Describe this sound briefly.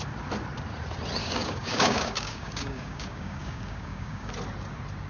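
Vaterra Ascender RC crawler truck working over rocks: a few sharp knocks and clatters as it bumps the rocks.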